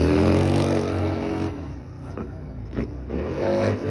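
Cruiser motorcycle engine revving hard for the first second and a half, then easing off. A second rev rises and falls near the end.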